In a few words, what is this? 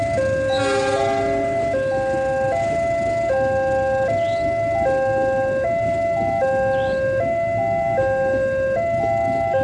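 crossing alarm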